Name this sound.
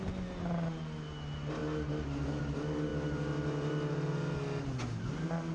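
car engine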